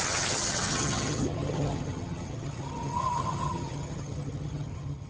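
Audience applauding, a dense crackling clatter of many hands. About one and a half seconds in it cuts to a duller, quieter rumbling noise that fades out at the end.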